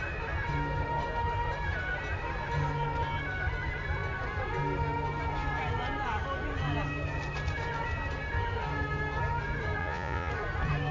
Ketagalan Boulevard, Taipei - Occasions on Election-related Activities
Ketagalan Boulevard, Occasions on Election-related Activities, Rode NT4+Zoom H4n